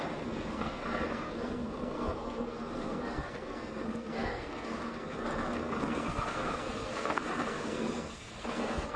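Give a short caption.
YT Jeffsy mountain bike rolling fast downhill over dry, hard gravel: a steady rush of tyre and wind noise on the camera microphone, with the bike rattling and knocking over bumps.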